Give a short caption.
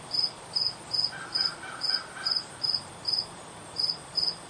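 An insect chirping in the background.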